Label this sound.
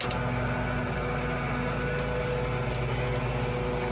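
lawn mower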